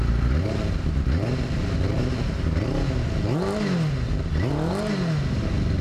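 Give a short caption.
Benelli TNT 600i inline-four engine warming up: a steady idle.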